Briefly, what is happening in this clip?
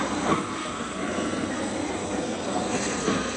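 Handheld butane blowtorch on a gas canister, its flame hissing steadily while singeing the hair off a cow's head.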